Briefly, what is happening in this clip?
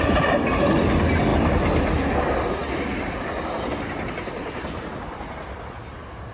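Tri-Rail diesel commuter train with bilevel coaches passing close by at speed: a rushing rumble with wheels clicking over the rails.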